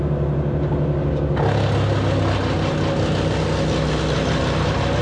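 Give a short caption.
An engine running steadily under load.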